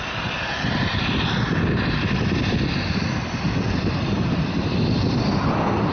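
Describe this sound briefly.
Jet engines of a four-engine airliner taxiing.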